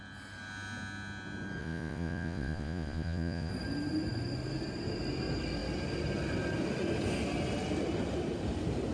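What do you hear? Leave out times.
London Underground Northern line 1995 Stock train pulling out of the platform.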